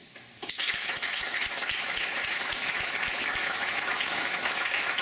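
Audience applauding, starting suddenly about a second in and holding steady.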